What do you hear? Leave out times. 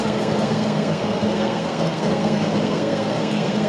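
Steady room hum: a few low, even tones over a constant hiss, with no changes and no distinct strokes.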